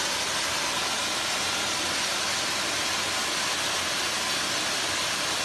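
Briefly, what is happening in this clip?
Wet sandblaster nozzle spraying water and recycled fine glass abrasive at low pressure, about 20 psi, against painted brickwork to strip the paint: a steady, loud hiss that runs without a break.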